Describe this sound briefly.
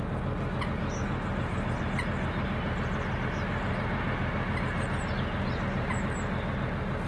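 Narrowboat's diesel engine running steadily under way.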